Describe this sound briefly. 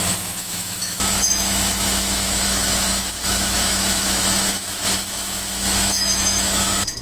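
Electric buffing machine running, a motorcycle clutch lever pressed against its cloth buffing wheel: a steady hum with a hissing rush.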